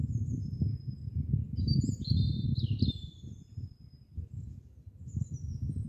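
Woodland songbirds chirping and singing, a string of short high whistles and falling notes, over a low, uneven rumble that is the loudest sound and eases off for a moment midway.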